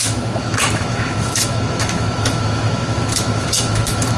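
Crab leg shells being cracked and snapped apart by hand to get at the meat: a scattering of short, sharp cracks and clicks.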